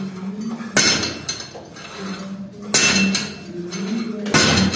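Cable machine weight stack clanking: three sharp metallic clanks about two seconds apart, one per rep, as the steel plates knock together.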